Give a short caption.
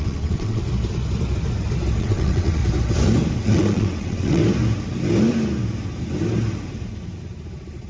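Roush 427 V8 with ceramic-coated side pipes running just after a cold start.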